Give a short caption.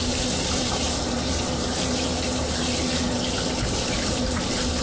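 Kitchen tap running steadily into a stainless steel sink, water spattering over fish in a plastic colander as they are rinsed and turned by hand, with a few small knocks from the handling.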